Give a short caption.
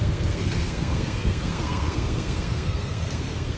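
Wind buffeting the microphone: a loud, steady low rumble.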